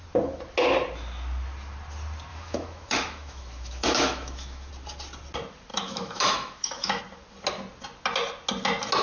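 Scattered metallic clinks, clicks and knocks of hand tools and fittings being worked at a VAZ-2106's clutch master cylinder as it is unbolted, the loudest knock about half a second in. A low hum sits underneath and stops about five seconds in.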